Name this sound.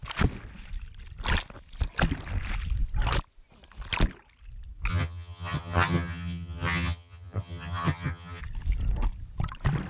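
water splashing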